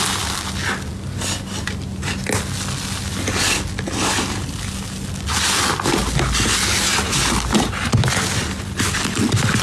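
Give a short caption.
Hands pressing and kneading green slime, which makes a wet crackle and squish.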